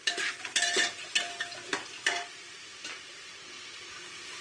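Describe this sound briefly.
A perforated ladle scraping and knocking around the inside of an open pressure cooker as mutton and onions are stirred and fried in it, each knock giving a short metallic ring.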